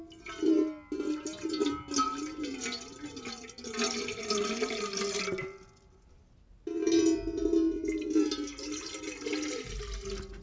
Sound effects > Objects / House appliances
pouring water in metal container
Pouring down a little water in an old metal kettle. Recorded with Zoom H2.
metal, container, pouring, few, water